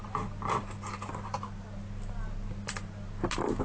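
Clicks and knocks of plastic electric-iron parts being handled on a workbench: a few scattered clicks, then a louder cluster of knocks near the end.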